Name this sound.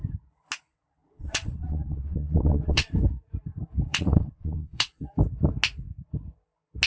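finger snap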